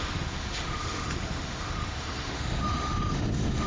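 A backup alarm beeping about once a second, one steady tone per beep, over a low rumble that grows louder near the end.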